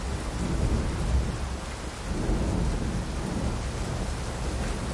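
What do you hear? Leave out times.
Steady rain falling through a thunderstorm, with rolling thunder rumbling in several long swells.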